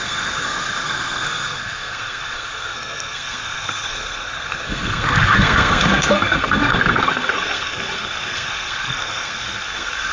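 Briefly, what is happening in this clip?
Scuba regulator breathing underwater.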